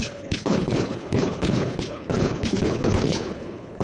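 Aerial fireworks going off in a rapid barrage: sharp bangs at uneven intervals, about three a second.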